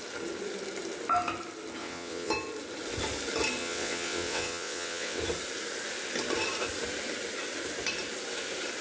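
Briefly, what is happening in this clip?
Onions, tomatoes and peas sizzling in hot oil in a pressure cooker while a spoon stirs and scrapes them, clicking against the pot several times.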